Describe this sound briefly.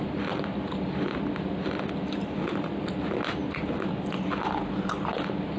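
Close-up biting and chewing of dry clay pot pieces.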